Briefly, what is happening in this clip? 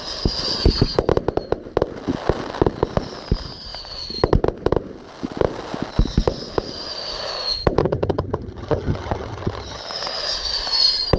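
Aerial fireworks going off in quick succession: a rapid crackle of sharp bangs between swells of hissing noise.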